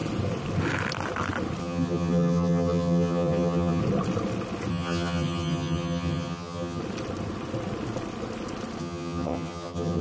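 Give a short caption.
Underwater sound of a scuba diver's exhaled regulator bubbles rushing out in bursts.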